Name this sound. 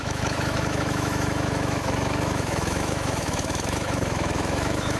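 toy water pump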